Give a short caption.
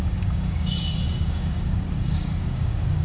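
Outdoor ambience: a steady low rumble.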